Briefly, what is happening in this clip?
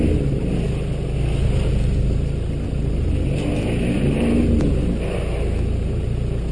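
Toyota Hilux four-wheel drive crawling up a rough, rocky track: the engine runs under load with a steady low rumble, its revs rising and falling a few times, while the body and suspension knock and rattle over the rocks.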